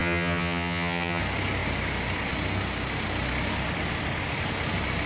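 Tata Hitachi EX200LC Super excavator's diesel engine idling steadily, a low even hum.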